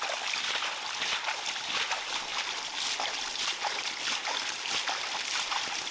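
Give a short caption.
Shallow muddy pool water trickling and splashing.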